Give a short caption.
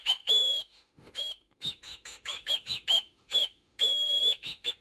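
Cockatiel chattering in quick runs of short chirps and whistles.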